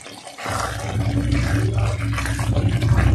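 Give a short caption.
Thick aloo baingan curry bubbling in a kadai while it is stirred with a silicone spatula.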